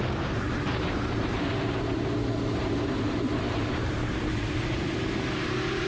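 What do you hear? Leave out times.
FPV racing quadcopter's four brushless motors (Eachine 2507 1800kv) and propellers whining in flight, heard from the quad's onboard camera.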